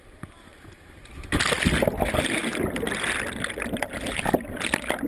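Whitewater rushing down a river drop, then about one and a half seconds in a sudden loud crash of water as the kayak plunges into the pool below and goes under. Churning, bubbling water follows, heard with the camera submerged.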